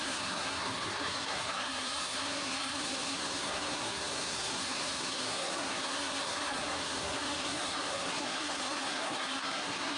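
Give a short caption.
Hydraulic excavator diesel engines running steadily while digging.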